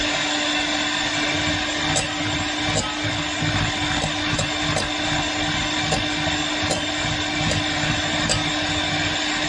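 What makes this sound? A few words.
hand mixer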